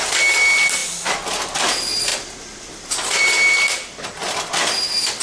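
Brüninghaus automatic box-packaging machine working through its cycle: a short high whine with clatter, then a sharp clack, repeated twice about three seconds apart.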